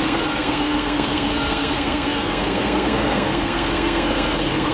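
Ford E450's 6.8-litre V10 idling roughly at about 1,000 rpm, shaking as it misfires on cylinders 8 and 9. The misfires come from low compression in the freshly swapped engine.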